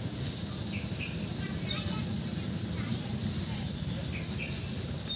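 Insects droning in one steady, unbroken high-pitched tone, with scattered short chirps over a low, steady background hum.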